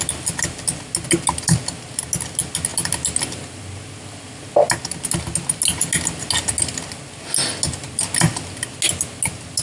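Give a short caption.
Typing on a computer keyboard.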